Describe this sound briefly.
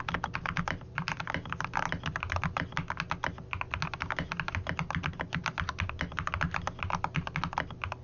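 Typing on a Royal Kludge RK98 mechanical keyboard fitted with lubed Gateron Yellow Pro linear switches, a three-layer tape mod and XDA-profile keycaps. A few scattered key clicks.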